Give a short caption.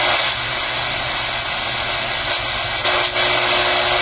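Static hiss from the QFX R-14 shortwave radio's speaker while it is tuned across the 31-meter band with no station to be found, with brief louder surges of noise here and there. The radio is running on its AC adapter, which the owner suspects is the cause of the noise.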